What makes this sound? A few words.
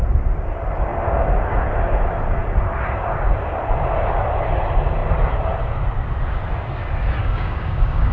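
jet airliner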